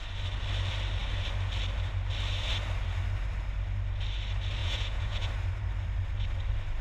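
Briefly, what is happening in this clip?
A car driving steadily at road speed: a continuous low rumble of engine and tyres, with wind noise over it.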